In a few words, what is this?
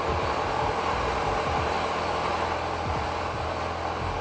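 car engine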